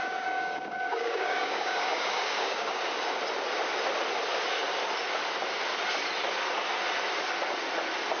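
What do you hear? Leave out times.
Japanese level-crossing warning bell ringing steadily while a Kotoden electric train passes.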